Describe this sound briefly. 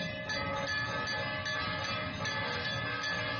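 Temple bells ringing continuously, struck over and over, their many ringing tones overlapping into a steady clangour.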